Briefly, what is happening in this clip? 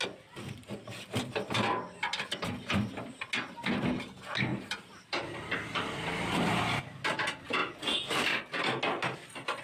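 Irregular knocks and clanks, with a few longer stretches of scraping, from an e-rickshaw's sheet-metal seat box and body being worked loose and lifted out by hand.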